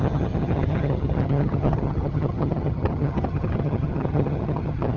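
Wind buffeting the microphone on a moving scooter, a loud, steady low rumble with the ride's road noise mixed in.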